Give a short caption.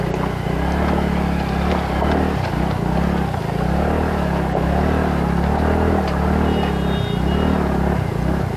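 Motorcycle engine running at low, shifting revs while riding over rough, rocky ground, with scattered knocks and rattles from the bumps.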